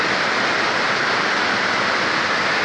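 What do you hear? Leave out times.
Heavy rain falling, a loud, steady hiss that never lets up.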